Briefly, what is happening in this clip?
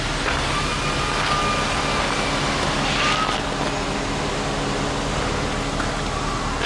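Steady low hum of an idling car engine, with faint high whistling tones coming and going and a few light clicks.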